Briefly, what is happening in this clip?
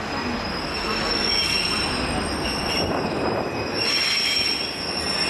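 GWR Hitachi Intercity Express Train running slowly through the platform, its wheels squealing on the rails in a steady high-pitched tone that fades and returns, over the rumble of the train.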